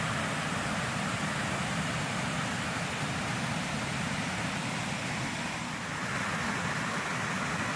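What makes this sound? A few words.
stream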